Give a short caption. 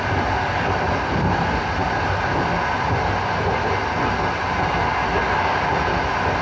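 Running noise inside a moving passenger train carriage: a steady rumble and rattle of the wheels on the track.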